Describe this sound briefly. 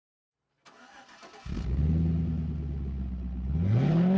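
Car engine starting as an intro sound.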